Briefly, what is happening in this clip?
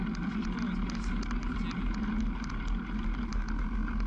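Continuous riding noise from a bicycle rolling over a bumpy dirt forest track: tyre rumble and wind on the microphone, with frequent small clicks and rattles as it jolts over ruts.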